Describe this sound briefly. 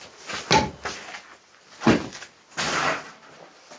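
Punches landing on a hanging heavy punching bag: sharp thuds in irregular bunches of several blows, with short pauses between.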